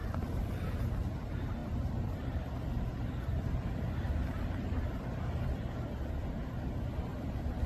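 Steady low rumble with a fainter hiss above it.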